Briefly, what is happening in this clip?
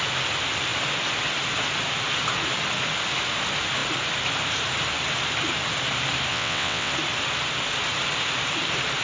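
Steady rain falling on garden foliage and a wet stone path, an even hiss with scattered drop ticks.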